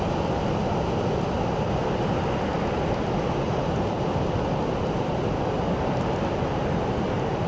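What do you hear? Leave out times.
Continuous wash of ocean surf, a dense steady rushing noise that swells and eases gently, with no distinct breaks or other events.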